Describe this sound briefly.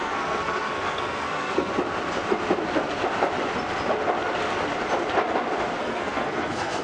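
Shizuoka Railway 1000 series electric car KuMoHa 1008 running on the line, heard from inside its front cab.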